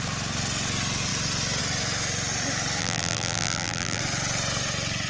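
A small engine running steadily with an even hum, under the hiss of muddy water rushing over the ground.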